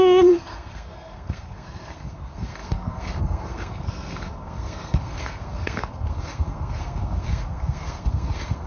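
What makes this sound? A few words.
footsteps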